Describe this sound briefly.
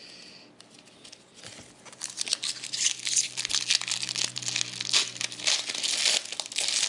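Foil wrapper of a trading-card pack being torn open and crinkled.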